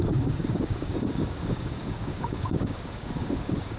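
Muffled underwater sound of a camera held submerged in shallow sea water: irregular low knocks and thumps of water moving against the camera, over a faint hiss.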